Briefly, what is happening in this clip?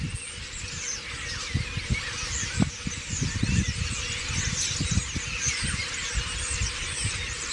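Flock of common starlings chattering all at once: many overlapping whistles, squeaks and clicks, with wind gusting on the microphone.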